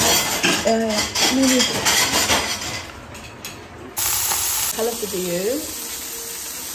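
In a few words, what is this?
frying food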